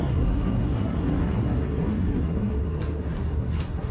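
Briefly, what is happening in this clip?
Duquesne Incline's cable-hauled funicular car running on its rails, a loud steady rumble.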